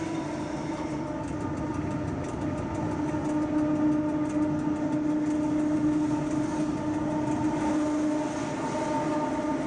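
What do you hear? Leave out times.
Inside the cab of a Ge 6/6 II electric locomotive hauling a freight train on narrow-gauge track: a steady whine from the running gear over the rumble of the wheels on the rails.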